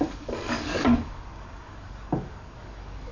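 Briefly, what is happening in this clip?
Wooden workpieces being handled: a series of separate knocks and clicks.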